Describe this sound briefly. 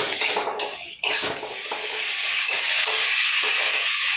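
Metal spatula scraping and stirring a spiced onion masala frying in oil in a steel kadai, over a steady sizzle.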